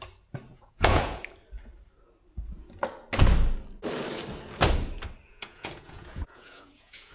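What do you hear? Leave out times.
Irregular knocks, thunks and clatter of things being handled and set down in a small room.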